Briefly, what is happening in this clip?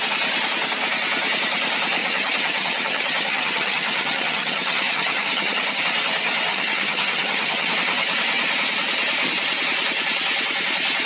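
Trailer-mounted OSCAR band sawmill running steadily at full noise, its band blade cutting through a log.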